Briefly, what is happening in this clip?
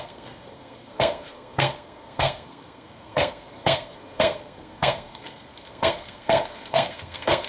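A rubber mallet repeatedly striking wet acrylic paint on a canvas panel laid flat on a table.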